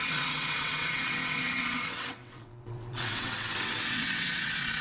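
Jigsaw with a Bosch T118E 14–18 TPI metal-cutting blade sawing through sheet steel, a steady rasping buzz of blade on metal. The saw stops briefly about two seconds in, then cuts on.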